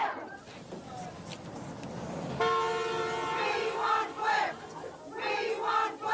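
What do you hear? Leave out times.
A crowd of picketers shouting and cheering.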